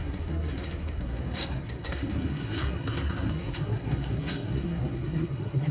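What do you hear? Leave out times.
Alexandrine parakeets handling stainless-steel bowls and cups on a wire cage top: a few sharp metallic clinks.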